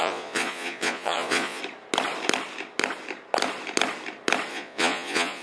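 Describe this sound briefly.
A pistol fired in rapid strings at paper targets.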